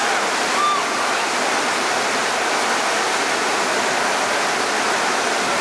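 Whitewater rapids rushing steadily: a loud, even roar of churning water.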